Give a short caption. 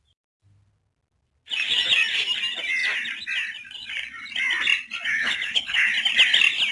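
A dense chorus of small birds chirping and twittering, many calls overlapping.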